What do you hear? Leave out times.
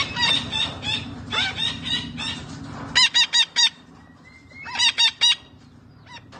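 Male red-breasted parakeet calling in harsh, nasal squawks: short bursts of rapidly repeated notes, about a dozen of them.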